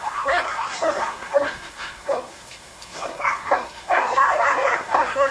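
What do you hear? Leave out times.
Toy and miniature poodle puppies yapping and whimpering in quick short calls, one after another.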